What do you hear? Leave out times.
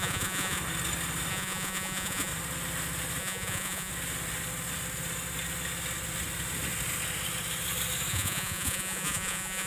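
Yanmar YM1500 compact diesel tractor running steadily under load, driving its EF115 flail mulcher as the rotor shreds brush and undergrowth.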